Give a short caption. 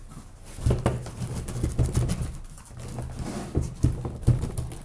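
Taped cardboard shipping case being opened by hand: handling knocks and scrapes of the box, packing tape being cut and torn, and the flaps pulled back.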